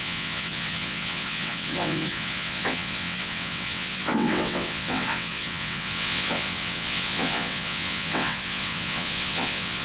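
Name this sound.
frying pan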